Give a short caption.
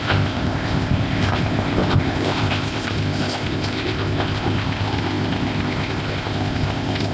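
Engine of a dual-cab 4x4 ute running low and steady at crawling speed as it picks its way through a rutted off-road hole, with a few faint clicks scattered through.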